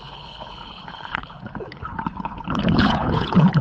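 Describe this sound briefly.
Scuba diver breathing through a regulator underwater: a hissing draw on each inhale alternating with a bubbling rumble on each exhale, the cycle repeating several times.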